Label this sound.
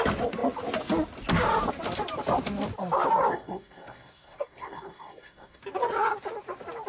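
chicken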